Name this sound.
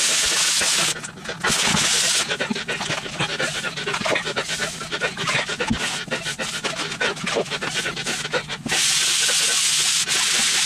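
breathing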